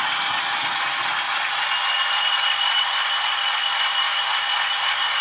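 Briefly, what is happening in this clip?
Several OO gauge DCC sound-fitted model diesel locomotives (Class 37, Class 50s and a Class 66) idling together through their onboard speakers, a steady mechanical chorus.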